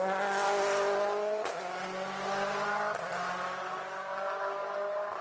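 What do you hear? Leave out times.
Ford Fiesta rally car's turbocharged four-cylinder engine accelerating out of a hairpin, its pitch rising through the gears.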